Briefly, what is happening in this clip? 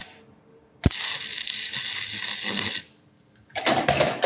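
Stick-welding electrode striking an arc on a thick steel plate: two sharp clicks as the rod touches.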